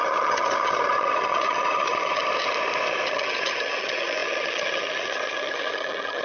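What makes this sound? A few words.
steam boat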